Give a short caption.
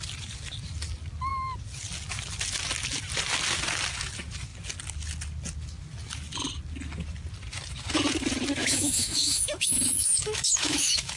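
Long-tailed macaques screaming.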